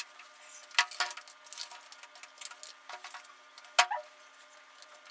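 Metal forks clinking and tapping against dishes and foil trays while eating, with scattered short ringing clinks, the loudest about a second in and about four seconds in.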